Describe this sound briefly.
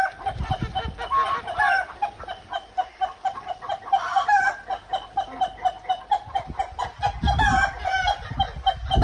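A flock of free-range domestic geese and chickens calling: a busy, continuous chatter of rapid calls.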